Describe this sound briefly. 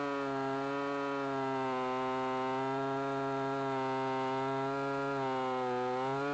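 Stihl MS270 two-stroke chainsaw.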